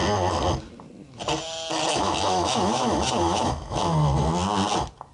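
Home-made mini drill's small RS385 DC motor drilling into hard nedun wood, its whine wavering and sagging in pitch as the bit bites under load. It stops about a second in and spins back up with a rising whine, then stops again briefly near the end before restarting.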